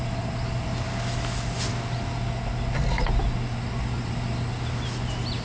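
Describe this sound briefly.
Metal clinks and knocks of a hot sandwich maker being handled and set on a portable stove, over a steady low hum, with a few softer knocks later on.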